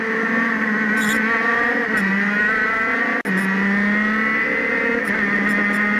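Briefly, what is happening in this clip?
Racing kart engines running hard at high revs, heard mostly from onboard, the engine note rising and falling slightly through corners.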